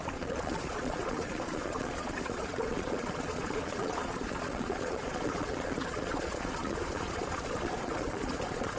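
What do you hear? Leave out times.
Small shallow stream trickling over rocks, a steady flow of water with a few brief clicks.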